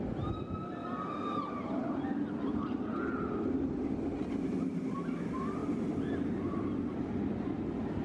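Loud steady rushing outdoor noise with scattered short voices of people nearby.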